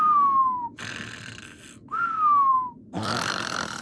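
Two falling whistled notes, each just under a second long and about two seconds apart, as part of a comic imitation; shortly before the end a loud, rushing, open-mouthed noise follows.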